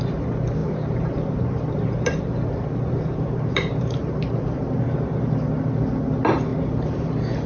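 A metal spoon clinking against a soup bowl three times while eating, about two, three and a half and six and a half seconds in, the last clink the loudest, over a steady low hum.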